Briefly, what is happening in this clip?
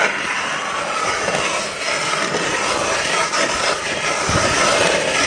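Hand-cranked ice auger boring through lake ice: a steady grinding scrape of the blades cutting ice.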